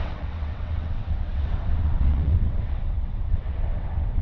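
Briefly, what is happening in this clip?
Boeing 767-300 jet engines at takeoff thrust during the takeoff roll and lift-off.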